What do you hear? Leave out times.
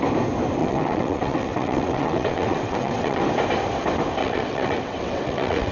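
Trains moving on the station tracks.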